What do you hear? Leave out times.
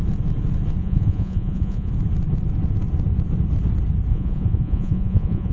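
Cabin noise of a Boeing 747-400 at takeoff thrust, heard from a seat over the wing during the takeoff roll and climb-out: a deep, steady rumble.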